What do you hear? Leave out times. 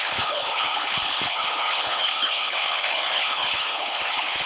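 Modified off-road 4x4 truck's engine revving hard, its pitch rising and falling, as the truck forces its way through grass and mud with its wheels spinning.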